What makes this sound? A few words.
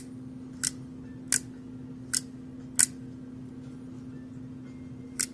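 camera shutter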